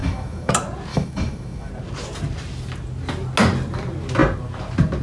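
A metal spoon scraping and knocking against a plastic mixing bowl and a metal baking pan as thick spinach-artichoke dip is scooped out and spread. There are half a dozen sharp clicks, the loudest about three and a half seconds in.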